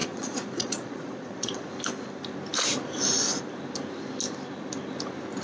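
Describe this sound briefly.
Close-up mouth sounds of eating snail curry and rice by hand: irregular wet smacks, chewing clicks and a couple of short hissing sucks, over a faint steady hum.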